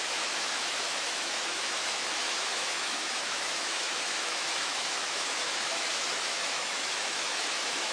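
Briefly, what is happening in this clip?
Steady rush of falling water from a waterfall and creek.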